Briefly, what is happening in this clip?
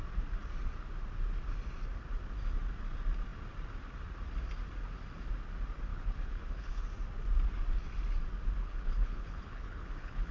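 Steady hiss with an uneven low rumble, the wind and handling noise of a camera microphone held close to a fly rod and reel, with a few faint clicks scattered through.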